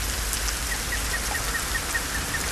rain and traffic under bridge, Skoki Poland
waiting under a bridge for rain to pass
31 March 2011